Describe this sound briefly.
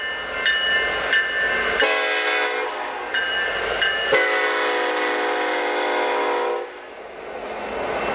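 Diesel locomotive multi-chime air horns sounding about six long blasts in a row, each a steady chord of several notes, cutting sharply from one horn to the next.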